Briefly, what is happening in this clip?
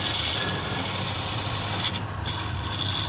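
A hand-held turning chisel cutting into a spinning wooden workpiece on a lathe: a continuous scraping, shaving sound over the lathe's steady hum.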